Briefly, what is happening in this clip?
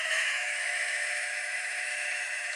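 Woodland Mills sawmill blade sharpener grinding a band blade.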